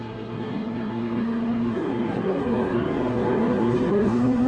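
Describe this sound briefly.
Le Mans endurance race cars passing one after another at flat-out speed, well over 200, each engine note dropping sharply in pitch as the car goes by. There are about five pass-bys.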